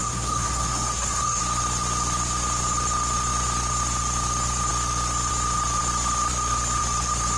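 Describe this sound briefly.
A steady high-pitched electrical whine with a low hum and hiss underneath, unchanging throughout, with no game or crowd sounds standing out. It is typical of interference on an old videotape recording's audio track.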